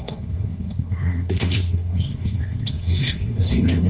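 Light clinks and scrapes of metal against a large aluminium cooking pot holding roasted gram flour and nuts, with a few scattered sharp knocks over a steady low hum.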